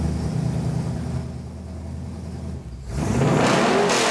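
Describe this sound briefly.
A motor engine running with a deep steady note.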